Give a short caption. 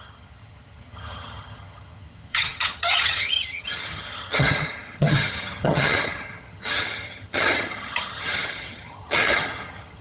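Heavy, panicked human breathing.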